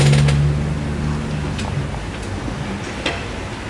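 Tongue clicks from a performer's mouth: a quick flurry of sharp clicks at the start, then a few single clicks spaced out over the next seconds. A low steady hum lies under the first second and a half.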